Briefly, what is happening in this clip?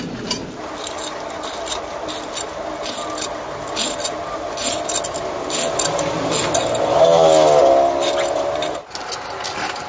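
Hand metalworking sounds: irregular rubbing and scraping strokes on steel.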